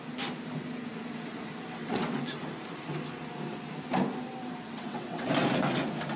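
Volvo excavator running steadily while its trenching bucket digs into the soil of a trench, with several sharp knocks and clanks of the bucket and linkage, the loudest about five and a half seconds in.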